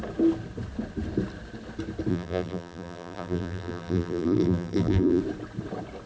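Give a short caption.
Sailing yacht under way close-hauled: a steady rush of water and wind, with scattered knocks and scrapes from crew handling lines on deck and several louder surges of rushing noise.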